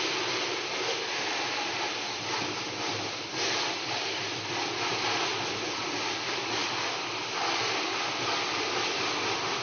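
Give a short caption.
High-pressure water jet spraying the plastic drinker lines and wet floor of a poultry house: a steady hissing rush of spray that wavers a little in level.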